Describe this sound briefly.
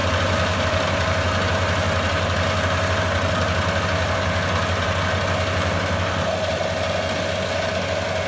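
Kubota SR40 tracked combine harvester working a rice crop: a steady low engine drone.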